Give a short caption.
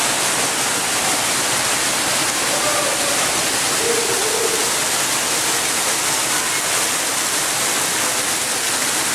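Waterfall pouring into a pool: a steady rushing splash of falling water.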